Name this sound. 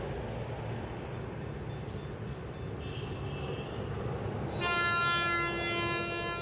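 diesel locomotive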